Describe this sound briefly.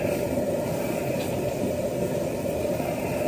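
A high-output wok burner running with a steady roar under a wok being stir-fried, with a few sharp metallic clinks of the ladle against the wok.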